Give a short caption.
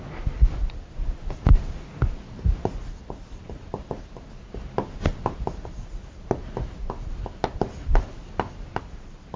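Chalk writing on a blackboard: an irregular run of quick taps and scratches as words are written, with a few louder knocks.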